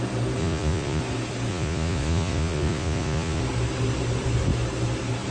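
Steady mechanical hum with a low drone, like a room fan running, and a faint click about two thirds of the way in.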